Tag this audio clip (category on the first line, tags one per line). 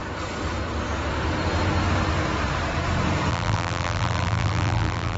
Sound effects > Vehicles
vehicle
transportation
bus